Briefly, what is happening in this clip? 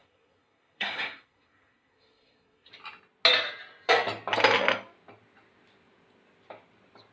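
Steel spatula scraping and clanking against an aluminium pressure cooker as cooked basmati rice is scooped and loosened, in irregular scrapes and knocks.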